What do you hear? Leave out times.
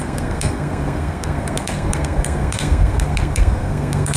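Gum chewing: soft, irregular clicks and smacks of the mouth.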